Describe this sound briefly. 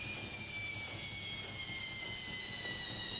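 Indesit front-loading washing machine running with a loud, high-pitched whine over a rumble, the whine slowly falling in pitch.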